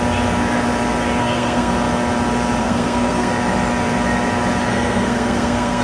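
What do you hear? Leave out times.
Cotton candy vending machine running, its spinning head and motor giving a steady mechanical hum while floss is spun onto the stick.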